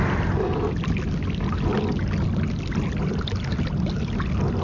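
Water trickling and splashing along the hull of a moving kayak, a steady crackling wash.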